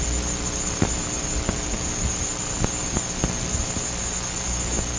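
Steady electrical mains hum with hiss and a faint high steady whine, broken by about six faint, irregularly spaced clicks.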